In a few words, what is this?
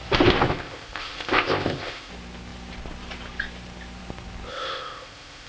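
wooden box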